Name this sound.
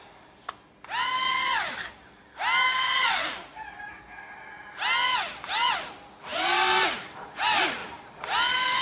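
toy drone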